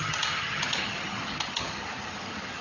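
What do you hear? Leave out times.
Computer mouse clicking.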